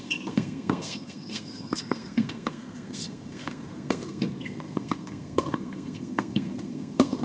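Tennis balls being struck by rackets and bouncing on the court: irregular sharp pops, sometimes two or three a second. There is a brief high squeak a little over a second in.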